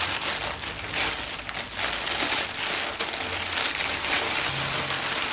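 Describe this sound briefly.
Black plastic mailing bag crinkling and rustling as it is pulled open by hand, a continuous run of crackles.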